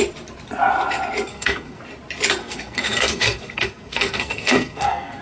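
Irregular metal clicks and knocks of a metal mounting plate, its roller wheel, spacers and bolts being handled and fitted onto the aluminium frame of a Creality CR-10 3D printer.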